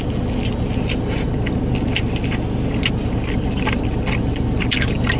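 Biting and chewing fried chicken close to the microphone: small crunching clicks scattered through, a few sharper ones, over a steady low hum.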